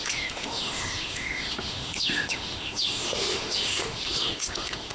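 Small birds chirping, with quick, high, falling notes repeated over and over, and a few sharp clicks among them.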